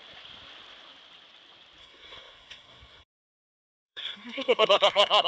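Seabird caught on a fishing hook calling in distress: a short 'ow'-like cry at the start, then a loud, fast string of the same calls, about seven a second, near the end. Between them, waves wash against the rocks, and the sound cuts out completely for about a second.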